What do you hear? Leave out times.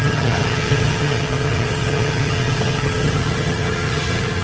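Diesel engine of a Terex mobile crane running steadily under load while hoisting a suspended air-conditioning unit.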